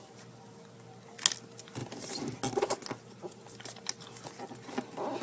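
Origami paper rustling and crinkling under the fingers as a flap is squash-folded and pressed flat. A sharp tap comes after a quiet second and a half, then irregular rustling with small clicks.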